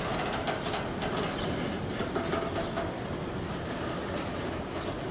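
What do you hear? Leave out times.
Container freight wagons rolling past.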